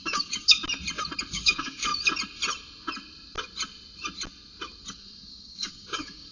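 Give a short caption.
Peregrine falcon calling at its nest box.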